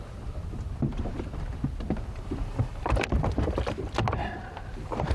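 Knocks and clatter of a large musky being laid out and shifted on a wooden bump board, in two clusters of sharp knocks in the second half, over a steady low rumble.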